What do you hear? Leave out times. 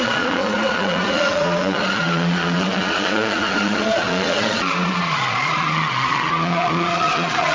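Ford Cortina spinning car running at high revs while its rear tyres spin and squeal on the concrete.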